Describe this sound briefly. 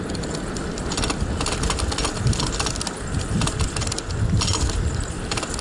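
A bicycle being ridden: irregular clicks and rattles from the bike over a steady rushing noise, with occasional low rumbles.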